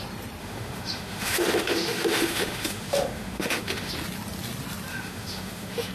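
Birds chirping in short calls, with a brief lower call about one and a half seconds in, mixed with a few short crackles and clicks.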